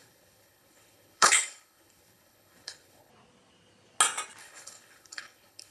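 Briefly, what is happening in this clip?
A serving ladle and spoon clinking against steel serving bowls and a dinner plate as food is served: about five separate sharp clinks.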